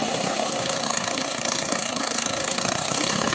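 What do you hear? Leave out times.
Mahindra 585 DI tractor's four-cylinder diesel engine running steadily as the tractor labours through deep, wet paddy mud, its engine speed rising and falling slightly.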